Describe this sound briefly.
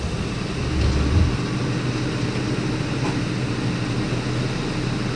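Toyota RAV4 engine running while driven off-road, with a run of knocks over rough ground.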